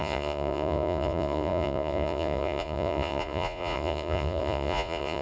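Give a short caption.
Steady droning rumble of a mountain bike rolling down a dirt trail, heard through a GoPro Hero's housing on a handlebar mount: wind, tyres on dirt and frame vibration blend into one constant hum without a break.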